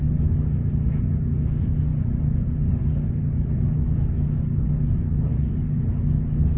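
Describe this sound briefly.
Steady low mechanical hum with a few fixed low pitches, unchanging throughout.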